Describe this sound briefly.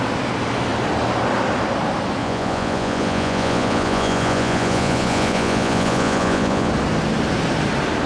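Road traffic.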